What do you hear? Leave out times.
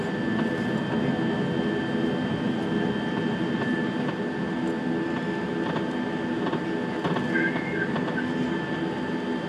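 Dornier 328 turboprop engines heard inside the cabin while the aircraft taxis: a steady whine with a high tone over a rushing noise.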